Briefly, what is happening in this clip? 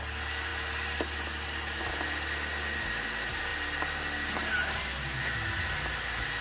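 Benchtop drill press running steadily as it drills holes along the edge of a leather knife sheath.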